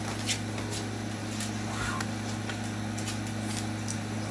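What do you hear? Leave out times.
A steady low electric machine hum, even and unbroken.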